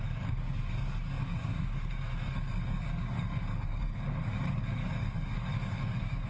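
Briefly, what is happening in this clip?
Honda Gold Wing motorcycle engine running at cruising speed, with steady wind and road noise rushing past the camera on the moving bike.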